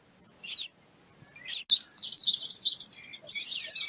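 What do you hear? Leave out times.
Nestlings begging.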